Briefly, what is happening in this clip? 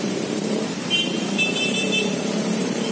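Steady traffic noise of cars and motorcycles on a busy city road.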